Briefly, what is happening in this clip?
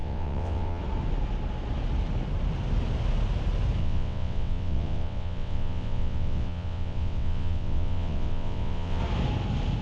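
Airflow rushing over the microphone of a hang glider in flight: steady, loud wind noise, with a faint high tone that wavers slightly in pitch throughout.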